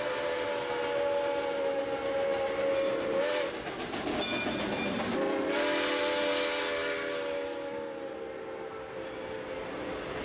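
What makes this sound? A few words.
steam whistle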